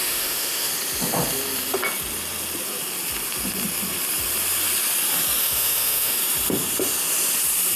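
Spice masala sizzling in hot oil in a non-stick karahi as it is stirred with a ladle, with a few light knocks of the ladle against the pan. Near the end the sizzle swells into a louder hiss as steam rises from the pan.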